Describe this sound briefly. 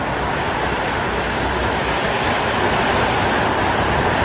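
Steady hum of road traffic from a busy highway interchange.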